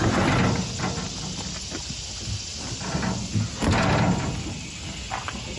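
Sheet-metal cabinet of a Samsung front-loading washing machine being pushed and shifted by hand on a pickup's tailgate: two brief bumps and scrapes, about half a second in and again about four seconds in.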